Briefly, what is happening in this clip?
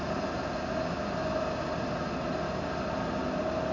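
CNC lathe machining a cast aluminium part under flood coolant, heard through the mostly shut door: a steady machine sound with a constant whine.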